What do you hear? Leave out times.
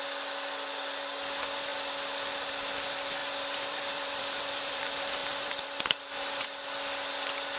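Vegetables sizzling and steaming in a frying pan on a gas burner, with a steady hum underneath.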